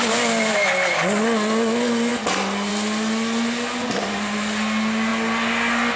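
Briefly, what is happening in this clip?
Rally car engine at full power on a stage.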